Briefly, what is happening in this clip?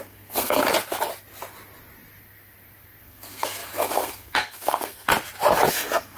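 Hard HDPE plastic torque wrench case handled and turned over in the hands, with rubbing and knocking.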